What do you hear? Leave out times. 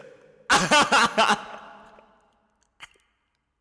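A person coughing hard in separate fits.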